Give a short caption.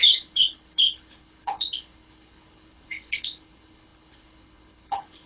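Lone duckling peeping.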